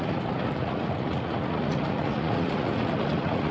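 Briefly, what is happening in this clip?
Heavy rain pouring steadily, heard through a closed window, with a faint low hum underneath.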